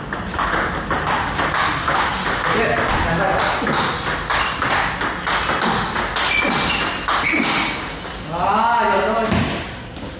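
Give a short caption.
Table tennis rallying: the celluloid-type ball clicking in quick succession off rubber paddles and the table tops, with overlapping rallies and people talking.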